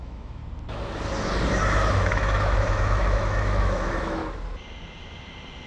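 Passenger train passing at speed: a swelling rush of wheel and track noise over a deep rumble, loudest for a couple of seconds in the middle, then falling away.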